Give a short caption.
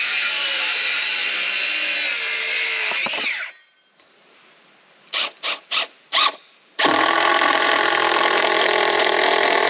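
Cordless drill working into a dried poplar board.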